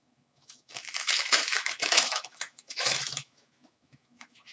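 A trading-card pack wrapper crinkling as it is torn open and handled, for about two and a half seconds, stopping about three and a half seconds in.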